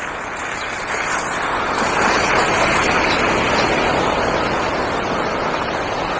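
Steady rush of wind and road noise from riding an electric scooter, swelling about one and a half seconds in and slowly easing off.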